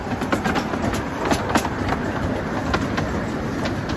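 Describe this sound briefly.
Miniature railway train running along the track, heard from the carriage.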